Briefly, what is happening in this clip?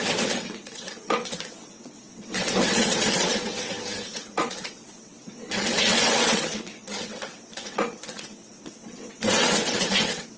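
Industrial sewing machine stitching a velcro strip onto a bag panel, running in about five short runs with brief stops between them as the panel is turned, and a few sharp clicks in the pauses.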